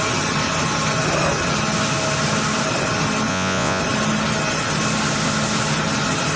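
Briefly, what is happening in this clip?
CNC flatbed cutting machine running while its cutting head travels along the gantry: a steady machine hum and whir with a few constant tones and no breaks.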